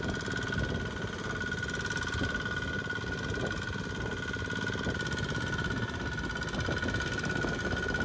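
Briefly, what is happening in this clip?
Single-cylinder diesel engine of a two-wheel walking tractor running steadily while it pulls a loaded trailer through deep mud, with a steady high-pitched whine over the engine note.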